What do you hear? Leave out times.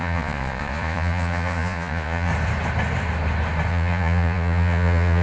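Indian passenger train's coaches passing close by at speed: a steady loud rush of wheels on rail with clickety-clack.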